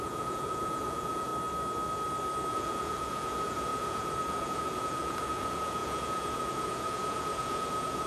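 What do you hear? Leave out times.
A steady single high tone held without a break, over a low even hiss.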